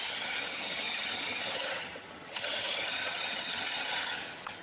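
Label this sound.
gear motor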